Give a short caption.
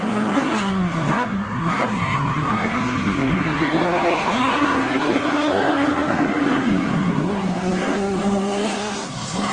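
Autocross race cars' engines revving hard around the track, the pitch repeatedly climbing under throttle and dropping as they lift off, with more than one engine heard at once.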